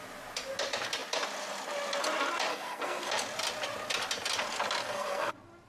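Epson XP-610 inkjet printer running as it prints onto a disc in its CD tray: a steady mechanical whirr with a faint hum and scattered clicks, which stops suddenly near the end.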